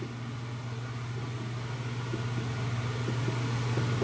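Steady low hum that slowly grows louder, with a few faint taps of a finger on the controller's keypad buttons.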